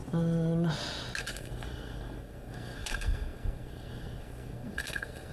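Wax crayons clicking against one another and being set down on wax paper as they are handled, a handful of separate light clicks spread over several seconds.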